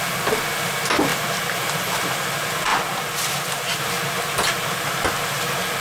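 Bacon sizzling steadily in a cast-iron skillet, with a few sharp clicks and knocks of kitchen handling, the loudest about a second in and again near three seconds.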